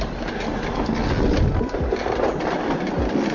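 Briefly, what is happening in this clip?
Mountain bike rolling over a rough dirt and gravel trail: tyres crunching and the bike rattling with many sharp knocks, over a steady low rumble of wind on the camera microphone.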